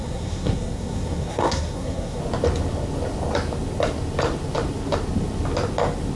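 Soft, irregular plastic clicks and taps, about ten over a few seconds, as kittens bat the balls around a plastic tiered ball-track cat toy.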